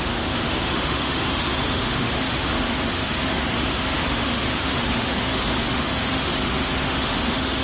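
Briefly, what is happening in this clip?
LDPE film recycling washing line running: loud, steady machinery noise with a constant low hum under an even rush.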